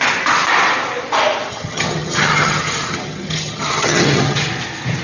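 Knocks, clatter and rattling as kitchen cabinet doors and a wire dish rack are handled, with the loudest knock about four seconds in.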